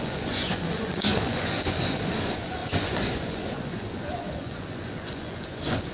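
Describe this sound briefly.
Irregular crisp snicks of a curved hand-held blade cutting raw papaya, mixed with the light clink of glass bangles on the cutting wrists.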